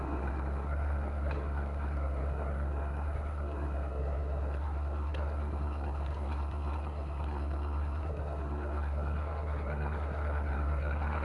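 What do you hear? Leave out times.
Homemade tractor's engine running steadily while the tractor drags a felled tree trunk through snow, a deep low hum with a few faint clicks.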